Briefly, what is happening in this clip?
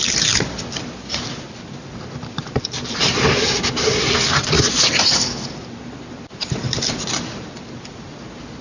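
Paper stickers being handled with tweezers, peeled off their backing and pressed onto a kraft-paper journal page: several separate bursts of crackly paper rustling.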